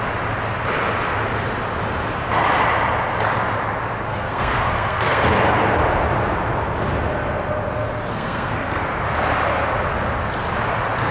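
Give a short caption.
Ice hockey game sound in an echoing indoor rink.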